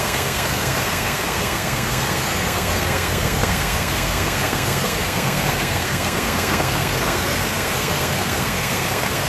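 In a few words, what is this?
rain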